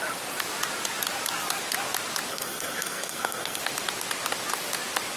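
Rapid, irregular sharp clicks, about five a second, starting about half a second in, over faint background voices.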